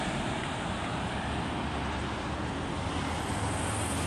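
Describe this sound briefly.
Road traffic: cars passing by one after another, each swelling and fading as it goes past.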